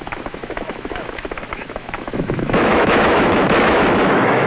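Horses galloping, their hooves beating in a fast, continuous run. About halfway through the sound turns suddenly louder, into a dense, steady rushing noise.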